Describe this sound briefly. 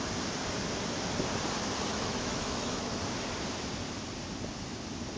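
Ocean surf breaking and washing up a sandy beach.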